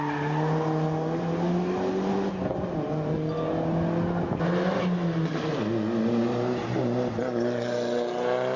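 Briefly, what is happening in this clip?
Race car engines accelerating hard uphill, the pitch climbing through each gear and dropping back at the shifts, over and over. The sound breaks off abruptly a couple of times as one car gives way to another.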